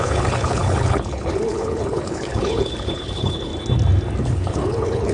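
Mutton curry bubbling in an open pressure cooker as its watery gravy is cooked down to dry off the liquid. About a second in the sound cuts to a quieter bubbling.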